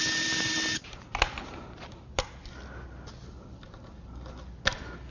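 Cordless electric ratchet spinning for about a second, running out a last missed bolt on the dipstick tube. A few sharp light clicks follow as the loosened metal parts are handled.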